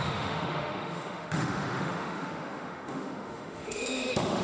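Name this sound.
volleyball game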